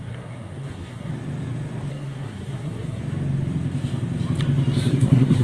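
A motor vehicle engine running with a low, pulsing rumble that grows steadily louder, as if drawing closer. A few faint clicks near the end.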